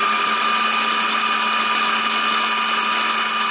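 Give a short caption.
Metal lathe turning a brass rod, its motor and spindle running steadily while the cutting tool peels off chips.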